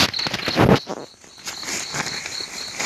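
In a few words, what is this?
insect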